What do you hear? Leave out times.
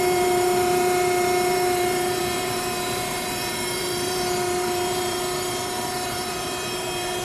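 Hydraulic power unit of a DAVI four-roll plate bending machine running.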